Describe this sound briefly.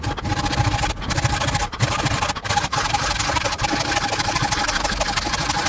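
Handsaw cutting through a thick timber block clamped in a bench vise, a steady run of rapid back-and-forth strokes rasping through the wood.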